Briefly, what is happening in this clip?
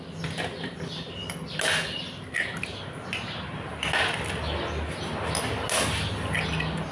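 Eggs being cracked open with a metal spoon into a stainless steel bowl.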